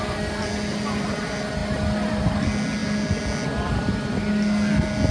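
JS Izumo's deck elevator machinery humming steadily as the platform rises. Over it, a high warning tone sounds for about a second, then stops for about a second, again and again while the elevator is moving. A crowd murmurs underneath.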